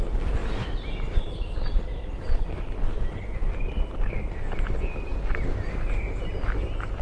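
Footsteps of someone walking a forest path, with songbirds giving short chirping phrases throughout over a steady low rumble.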